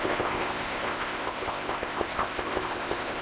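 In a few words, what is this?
rain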